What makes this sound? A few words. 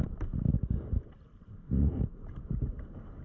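kayak paddling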